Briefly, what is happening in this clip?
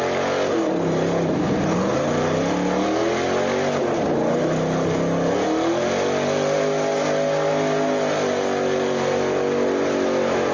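Single-cab Chevrolet Silverado pickup's engine at full throttle in a deep mud hole.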